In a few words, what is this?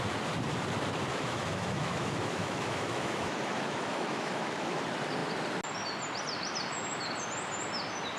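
stream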